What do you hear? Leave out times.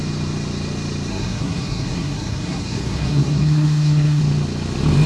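2021 BMW X3 xDrive30i's 2.0-litre turbocharged four-cylinder heard through its stock dual exhaust with round chrome tips.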